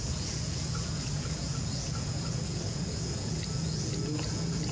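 Outdoor insects chirring: a steady high-pitched drone with short rising chirps repeating a few times a second, over a continuous low rumble of background noise.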